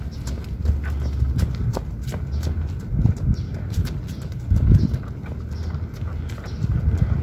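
Jogging footsteps on a concrete sidewalk, a run of short knocks, with low rumbling from the handheld phone's microphone bouncing along as it runs.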